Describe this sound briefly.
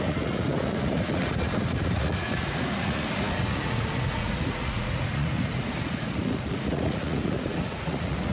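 Fire engine's diesel engine running as the truck pulls out and drives past, a steady low rumble.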